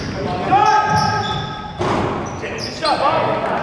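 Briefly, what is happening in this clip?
Basketball game sounds in an echoing gym: a ball bouncing on the hardwood floor, sneakers squeaking in short bursts, and players calling out.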